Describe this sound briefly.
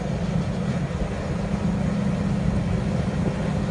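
Caterpillar D10 crawler dozer push-loading a Caterpillar 631 wheel tractor scraper: heavy diesel engines running steadily under load, slowly growing louder as the machines draw near.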